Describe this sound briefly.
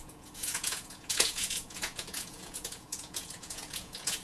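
Hockey trading cards being handled and flipped through by hand, with a foil card-pack wrapper crinkling.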